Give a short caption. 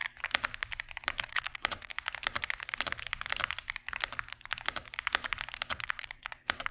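Akko MOD007B PC gasket-mounted, foam-filled keyboard with factory-lubed cream yellow magnetic switches being typed on steadily: a fast, continuous run of keystrokes with a few brief pauses.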